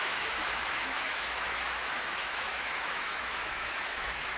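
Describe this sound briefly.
Concert hall audience applauding, starting right as the final chord of the choir piece dies away.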